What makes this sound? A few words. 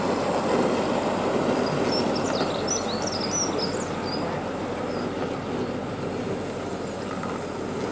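model train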